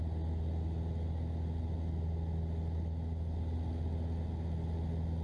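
Cessna 172's piston engine and propeller droning steadily in flight, heard inside the cabin: an even, low hum that does not change.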